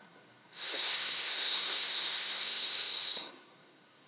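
A person's voice holding a long, steady "sss", the phonics sound of the letter s, for about two and a half seconds.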